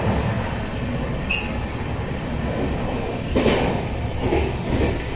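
Deccan Express passenger train running on the rails: a steady rumble of the moving coach, with two louder swells of noise, one past the middle and one near the end.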